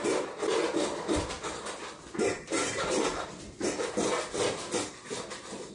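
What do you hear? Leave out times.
Dry dog kibble rattling in a plastic tub and spilling onto a tile floor: irregular short rattles and clicks, with sounds of the dogs among them.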